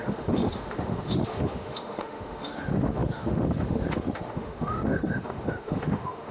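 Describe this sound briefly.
Indistinct voices of people talking, with a few short sharp clicks.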